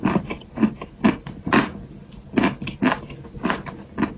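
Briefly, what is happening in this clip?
A person biting and chewing chalk coated in wet clay paste, with a run of sharp, crisp crunches.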